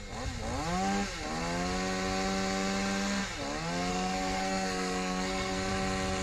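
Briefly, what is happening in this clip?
Chainsaw running at high revs while cutting through a tree limb. Its pitch dips and recovers several times as the chain bogs down in the wood.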